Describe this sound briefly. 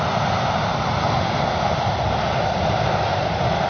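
A Boeing 767 airliner's jet engines on landing, growing louder as it approaches.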